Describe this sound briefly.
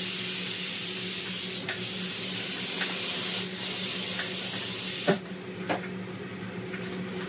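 Gravity-feed spray gun hissing with compressed air as it sprays automotive base coat.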